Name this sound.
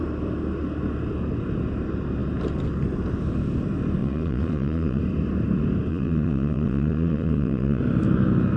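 vehicle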